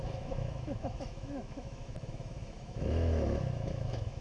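Dirt bike engine running at low revs, then a sharp rev about two and a half seconds in that rises and falls: the throttle blip that pops the front wheel up for a wheelie.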